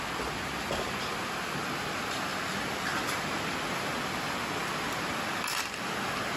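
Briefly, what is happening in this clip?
A metal spoon clinks sharply against dishes a few times.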